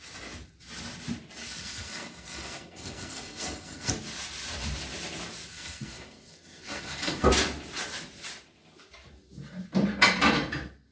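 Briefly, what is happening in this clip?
Gloved hand scrubbing the enamel top and lid of a gas stove.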